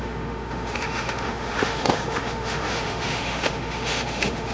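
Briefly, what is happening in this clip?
Canvas sneakers shuffling and scuffing on a hard floor.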